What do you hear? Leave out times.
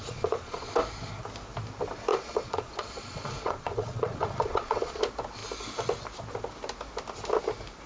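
A hand screwdriver turning the screws that hold the Commodore 1541-II disk drive's plastic case together: irregular small clicks and scraping as the screws turn.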